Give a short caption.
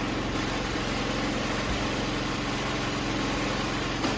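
Craftsman Trac-Plus snowblower's 5.5 horsepower Tecumseh horizontal-shaft four-stroke engine running steadily.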